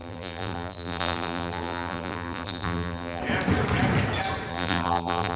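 Gymnasium crowd talk during a basketball game, swelling from about three to five seconds in, with a basketball bouncing on the hardwood floor. Short high-pitched squeaks come near the start and the middle, and a brief high tone sounds near the end.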